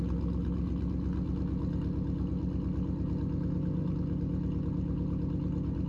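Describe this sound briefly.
Third-generation Pontiac Firebird's engine firing up on a cold start and running at a loud, steady idle.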